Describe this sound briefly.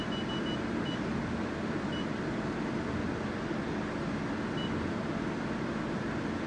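Laser machine running with a steady whirring hum, while its touchscreen control panel gives short high beeps, singly and in quick runs, as the parameter arrows are tapped.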